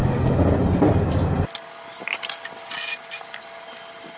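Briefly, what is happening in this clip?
Pot of beef stew boiling on a stove, with faint bubbling and scattered small pops.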